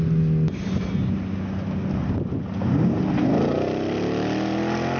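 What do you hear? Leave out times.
Off-road competition cars driving hard, one run after another. Each engine's pitch climbs as it accelerates and drops back at each gear change.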